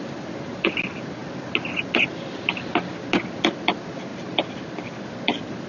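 Stylus tip tapping and clicking on a tablet screen while writing by hand: about a dozen sharp, irregular taps over near silence.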